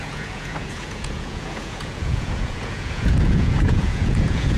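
Wind buffeting the microphone, with gusts rumbling louder about three seconds in, over the rustle of wind in the trees.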